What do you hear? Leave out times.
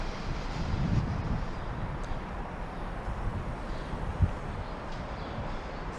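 Workshop sounds as a tool is fetched: a steady low hum under scattered knocks and handling noises.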